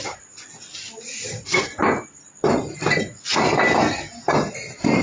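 Fired clay bricks knocking and clinking against each other as they are pulled off a stacked wall and dropped onto a pile, a series of sharp clacks that come more often from about one and a half seconds in.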